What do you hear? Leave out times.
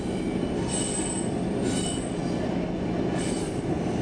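Stockholm Metro C15 subway car heard from inside while running, a steady rumble of wheels on rail with brief high wheel squeals now and then.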